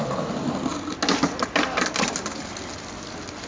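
Skateboard wheels rolling over stone paving, with a cluster of sharp clacks and knocks of the board against the stone about one to two seconds in.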